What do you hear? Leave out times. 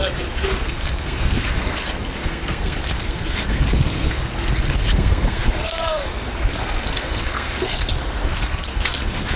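Wind buffeting the microphone with a heavy, uneven rumble, over water slapping and splashing against a kayak as it is paddled through choppy water.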